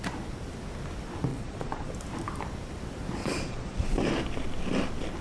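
Small rustles and clicks of a chocolate wrapper being handled, with faint chewing. From about three and a half seconds in, a louder low rumble of handling noise on the microphone comes in.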